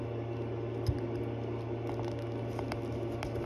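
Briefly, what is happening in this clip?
Steady electrical hum in a small room.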